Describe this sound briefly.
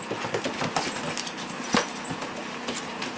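Puppies playing: scattered light clicks and patter of small paws and toys.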